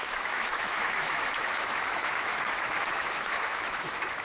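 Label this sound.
crowd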